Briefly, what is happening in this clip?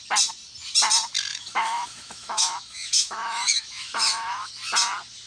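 A young African grey parrot squawking over and over while held wrapped in a towel.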